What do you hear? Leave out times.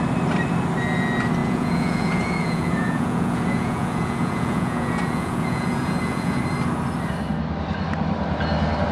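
A freight train rolling past.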